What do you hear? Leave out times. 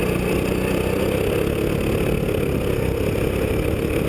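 Go-kart engine running at speed, heard from a camera mounted on the kart, its pitch rising and falling a little as the kart drives over snow.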